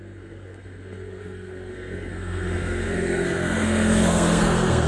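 A motor vehicle passing close by: a low engine hum and road hiss that swell steadily louder over the second half.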